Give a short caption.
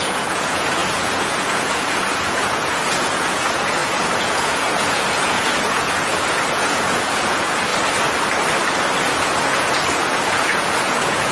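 Steady rain falling: an even hiss of rain with scattered louder single drop ticks.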